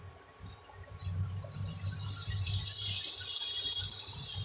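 Boiled noodles going into a hot kadhai of oiled vegetables and sizzling: a steady hiss that starts about one and a half seconds in and builds, with a low hum underneath.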